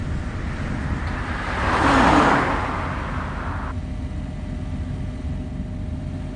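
Steady low rumble, with a noisy whoosh that swells up about one and a half seconds in and fades. The hiss above the rumble cuts off abruptly about three and a half seconds in.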